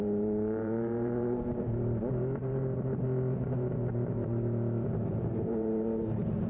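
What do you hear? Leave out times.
Yamaha MT-09's inline-three engine through a Yoshimura R55 slip-on exhaust under way.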